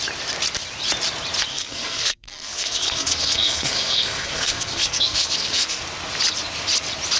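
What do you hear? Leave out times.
Hand blade shears snipping through a sheep's fleece, a quick run of crisp clicks.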